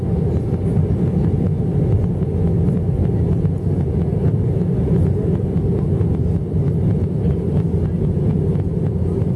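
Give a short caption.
Steady cabin drone of an Airbus A319 descending on approach, engine and airflow noise heard from a window seat by the wing.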